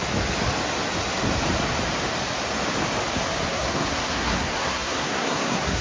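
Wind buffeting the microphone, an uneven low rumble over a steady rushing noise.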